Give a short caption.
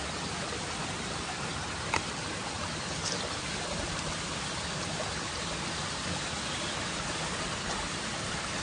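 Small shallow stream trickling over rocks, a steady rush of water, with a few faint clicks.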